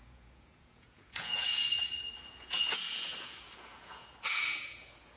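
Aluminum ring of an electromagnetic ring launcher clanking: three sharp metallic hits about a second and a half apart, each ringing with a high tone and fading.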